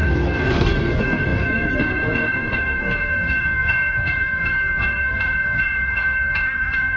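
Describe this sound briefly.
Autorack freight cars rolling past with wheel-on-rail noise over the steady ringing of a level-crossing bell.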